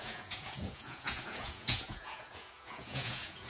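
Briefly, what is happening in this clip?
A pit bull play-fighting with a cat: scuffling and short thumps of paws.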